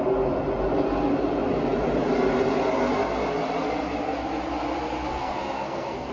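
A pack of NASCAR Xfinity Series V8 stock cars running past together, a dense continuous engine roar that slowly fades toward the end as the field moves away.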